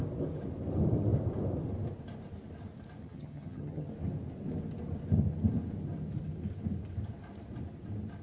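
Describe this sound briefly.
Thunder rumbling over steady rain on a metal roof.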